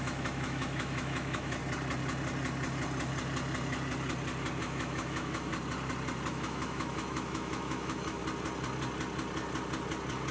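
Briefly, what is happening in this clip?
1967 Ski-Doo Olympique 250 snowmobile's two-stroke engine idling steadily while warming up.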